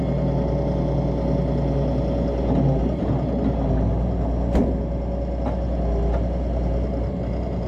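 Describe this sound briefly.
Doosan DX140 excavator's diesel engine running while its newly repaired hydraulic pump is tested.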